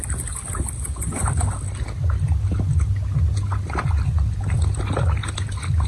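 Hands splashing and scooping through shallow muddy water, an irregular run of small wet splashes over a low steady rumble.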